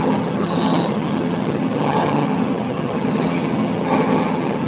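Several soft breaths through the nose close to the microphone, over a faint steady hum.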